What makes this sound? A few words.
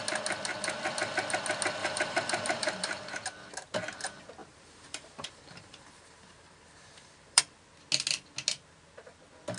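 sewing machine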